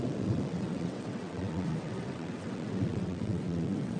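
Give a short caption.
Thunder over steady rain.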